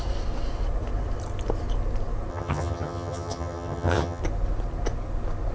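A person chewing a date stuffed with salty butter and almond, picked up close on a lapel mic: steady chewing with scattered small clicks.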